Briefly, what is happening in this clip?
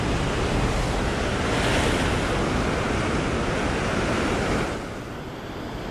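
Surf washing on a beach, with wind on the microphone.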